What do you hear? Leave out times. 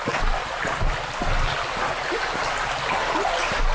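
A shallow brook running over stones.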